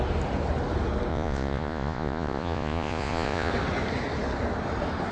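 Steady street traffic noise, a continuous even wash of passing vehicles with no distinct events.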